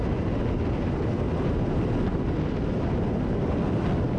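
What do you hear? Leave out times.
A jet fighter flies past low with a falling jet-engine whine.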